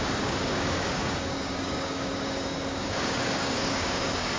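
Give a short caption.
Electric RC model Stuka's motor and propeller running at power, heard from an onboard camera with heavy wind rush over the microphone.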